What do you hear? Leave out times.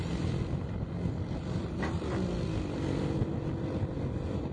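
Cafe racer motorcycle engine running while riding, its pitch rising and falling several times, over a steady rush of road and wind noise.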